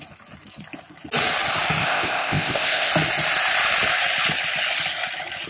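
Onions and tomatoes with freshly added spice powders sizzling in oil in a nonstick kadai as they are stirred with a wooden spatula. The sizzle starts suddenly about a second in and slowly fades.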